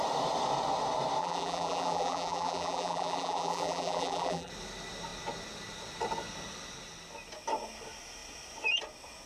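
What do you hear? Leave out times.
SECR H Class 0-4-4 tank steam locomotive running along the line, a steady noise of the engine and wheels heard from on the locomotive.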